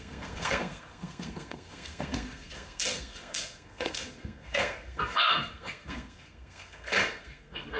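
Young puppy barking: about six short, high barks spaced irregularly over several seconds.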